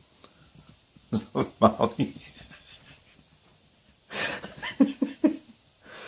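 A person laughing in two bursts of short, pulsed laughs, about a second in and again about four seconds in, with breathy gasps between them.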